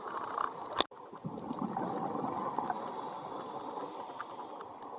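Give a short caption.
A scuba diver breathing through a regulator, heard through the camera housing underwater.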